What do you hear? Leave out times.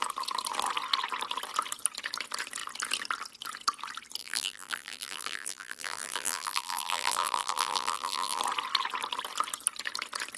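Thin stream of water running from a kitchen tap, splashing and dripping into the sink basin.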